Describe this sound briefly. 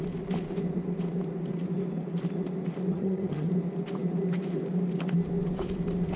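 A hiker's footsteps as irregular light clicks and scuffs, over a steady low buzzing hum.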